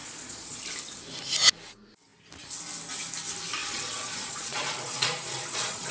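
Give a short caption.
Water spraying from a handheld sink sprayer onto a rusty hand-saw blade in a sink while it is scrubbed with a brush.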